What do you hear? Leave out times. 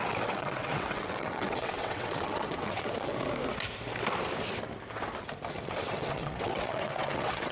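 Skateboard wheels rolling over stone paving.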